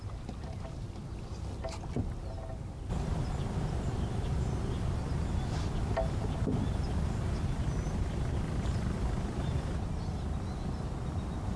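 Steady low water and wind noise around a fishing kayak on the water, growing a little louder about three seconds in, with a few sharp knocks and clicks of gear, the loudest about halfway through.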